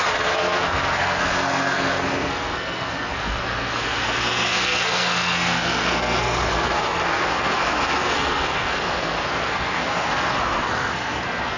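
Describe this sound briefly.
Street traffic: motor vehicles passing by, in two swells of engine and tyre noise.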